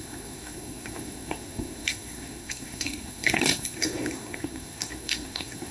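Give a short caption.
Domestic cat chewing a treat: faint, irregular small clicks and crunches.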